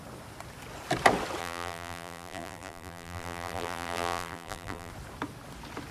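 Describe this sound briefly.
Scattered small clicks and taps of a screwdriver and pliers handling fittings while a paddle keeper is fitted to a kayak's leaning post.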